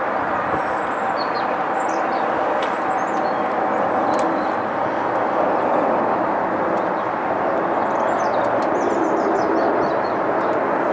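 An Airbus A380-861's four Engine Alliance GP7200 turbofans passing low overhead on approach: a steady jet rush. Small birds chirp briefly twice, once about one and a half seconds in and again near the end.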